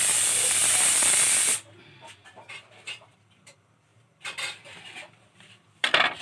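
A loud steady hiss that cuts off abruptly about one and a half seconds in. After it come faint scrapes and taps of hands and a knife on a ceramic plate as a cake is cut, with a louder scrape about five and a half seconds in.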